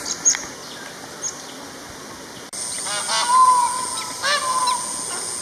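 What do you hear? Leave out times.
Loud, honking animal calls ring out through the forest several times at irregular intervals, each a short pitched call.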